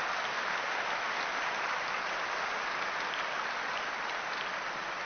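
Large hall audience applauding, a dense steady clapping that begins to die away near the end.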